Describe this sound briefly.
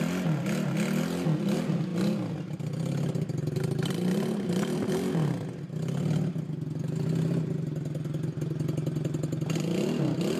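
Regal Raptor Spyder 250 cruiser motorcycle idling through a stock muffler whose end cap has been drilled with holes to make it louder.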